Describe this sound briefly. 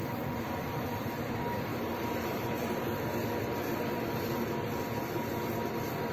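Dual-head fabric laser cutting machine running as its two heads cut printed fabric: a steady, even machine noise with a faint constant whine.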